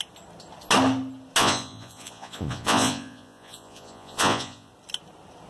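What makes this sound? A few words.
revolver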